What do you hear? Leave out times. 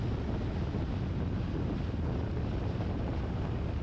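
Wind rushing over the microphone of a moving motorcycle, over the low steady rumble of a Harley-Davidson XL1200R Sportster's air-cooled 1200 cc V-twin.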